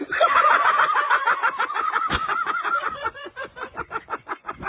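High-pitched, rapid fit of laughter, about eight pulses a second, loudest at first and fading over the last couple of seconds. A single sharp knock about two seconds in.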